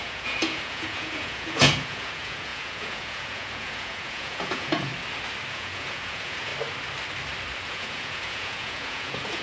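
Cookware being handled: a sharp metal clank about one and a half seconds in, then softer clinks as a glass lid goes onto the rice-cooker pot and a stainless-steel pot lid is handled, over a steady hiss.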